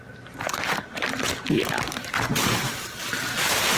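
Plastic grocery packaging and bags crinkling and rustling as they are handled. It starts as scattered sharp crackles about half a second in and thickens into a continuous rustle over the second half.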